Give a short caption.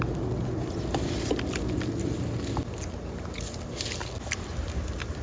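Crunching and chewing of icy, juice-soaked snow from a snow cone, heard as scattered short crunches over a low steady rumble.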